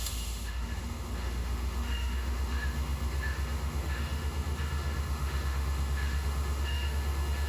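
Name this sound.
diesel locomotive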